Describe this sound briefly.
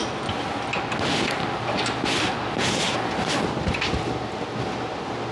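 Scattered clicks and knocks of tools and metal parts being handled, over a steady hum.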